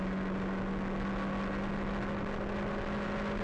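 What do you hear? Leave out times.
A race car's engine heard from inside the cabin, held at high revs on a hillclimb run.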